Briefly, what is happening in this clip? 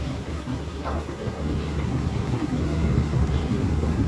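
Steady low outdoor rumble of wind on the microphone and distant traffic, with faint voices in the background.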